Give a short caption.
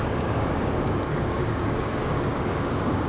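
Road noise inside a moving Daihatsu Hijet Cargo kei van.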